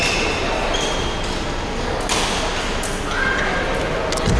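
Badminton hall play: sharp racket hits on shuttlecocks and short high sneaker squeaks on the wooden court floor over a steady hall din, with one loud low thud near the end.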